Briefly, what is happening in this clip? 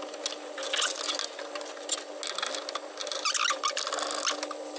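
Hands handling a display panel, wiring and small tools on a wooden desk: scattered light clicks, taps and rustles, with a few louder knocks of parts being set down.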